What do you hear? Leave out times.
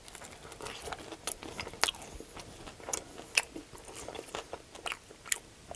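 Close-miked chewing of an extra-crispy air-fried chicken wing.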